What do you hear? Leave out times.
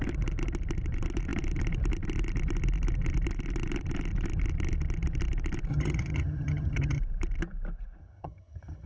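Wind buffeting the microphone of a handlebar-mounted action camera, together with the rumble of a road bike rolling, loud and steady.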